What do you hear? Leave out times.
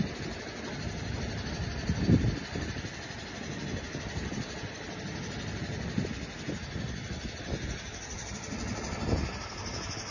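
A heavy diesel engine idling steadily, with a few louder knocks and thumps at irregular intervals.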